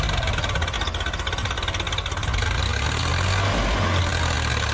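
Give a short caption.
Swaraj 855 FE tractor's three-cylinder diesel engine running steadily under heavy load, hauling a fully loaded sand trolley out of soft sand where it is stuck.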